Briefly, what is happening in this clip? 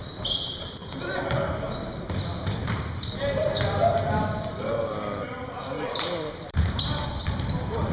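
Basketball game on a hardwood gym floor: the ball bouncing and thudding amid scattered sharp knocks, with players' voices calling out on court.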